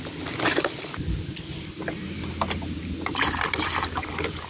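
Water poured from a plastic bottle into a plastic bowl, with scattered clicks and crackles.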